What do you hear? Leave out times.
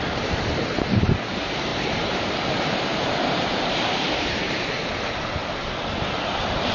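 Small sea waves washing onto a sandy beach, a steady surf hiss.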